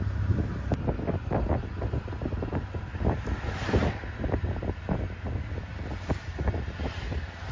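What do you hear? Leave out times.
Wind buffeting the microphone outdoors.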